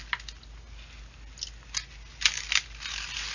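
Plastic protective covering being peeled back off the sticky adhesive of a diamond painting canvas, crackling and crinkling, with a run of louder crackles past the middle.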